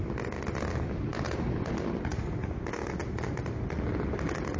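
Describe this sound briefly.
Aerial fireworks display.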